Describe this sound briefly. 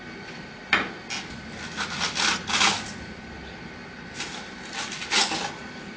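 Kitchen handling sounds.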